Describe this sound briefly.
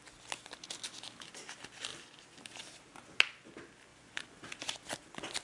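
Thin clear plastic coin sleeve crinkling and crackling in irregular sharp bursts as fingers work a coin out of it.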